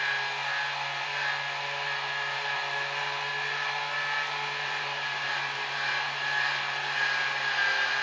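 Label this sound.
model bridge motor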